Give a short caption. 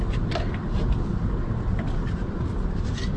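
A rubber dough scraper scraping sticky paste out of a bowl, with a few soft taps against the bowl, over a steady low hum.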